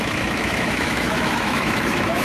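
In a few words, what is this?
garbage truck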